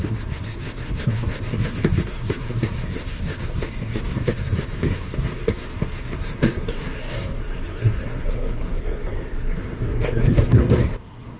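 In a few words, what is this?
polishing cloth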